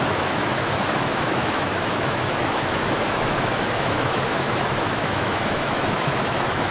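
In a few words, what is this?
waterfall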